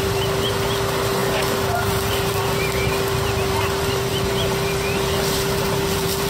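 Outdoor woodland ambience: small birds chirping in short repeated calls over a steady low hum, with a few faint clicks.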